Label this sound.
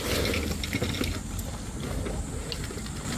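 ambience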